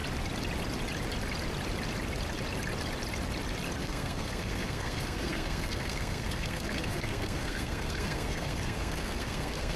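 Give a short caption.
Stream water running through a gold sluice box: a faint, steady trickling and burbling.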